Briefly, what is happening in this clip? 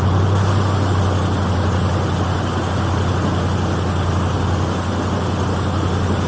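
Airboat engine and air propeller running steadily.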